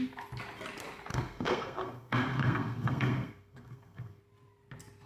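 Hard plastic toy parts clicking and knocking as they are handled on a tabletop, in a scattering of irregular taps. The taps die away to near quiet after about three and a half seconds.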